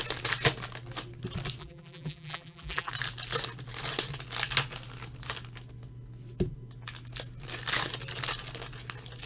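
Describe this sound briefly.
Foil trading-card pack wrappers being torn open and crinkled by hand, in repeated bursts of rustling with a few sharp clicks, over a low steady hum.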